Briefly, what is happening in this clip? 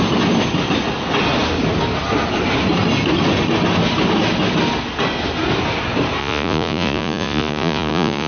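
Open-top coal gondola cars of a slow freight train rolling past.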